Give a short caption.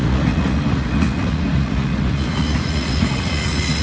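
BNSF freight train of flatcars rolling past with a steady low rumble of wheels on rail.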